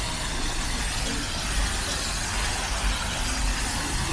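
Steady city street noise: a constant low rumble of traffic under an even hiss.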